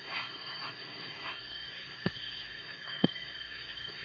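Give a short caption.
Jungle ambience.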